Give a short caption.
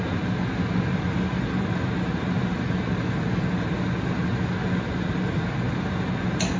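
Metal ladle scooping broth from an aluminium stockpot and clinking against the pot and a clay bowl.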